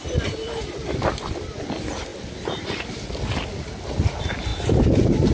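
People talking in the background, faint at first, with a few scattered knocks. The voices grow louder about four and a half seconds in.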